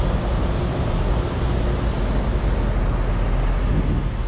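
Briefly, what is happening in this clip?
A car running: a steady low engine rumble and hum, with even road or cabin noise and no sudden sounds.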